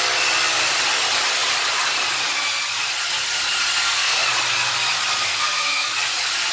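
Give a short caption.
Corded electric hammer drill running continuously as it bores a hole, its motor whine wavering slightly in pitch.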